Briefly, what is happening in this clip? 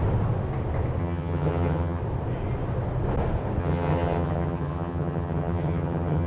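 Inside a moving 2004 Gillig Advantage transit bus: a steady low engine drone with road noise.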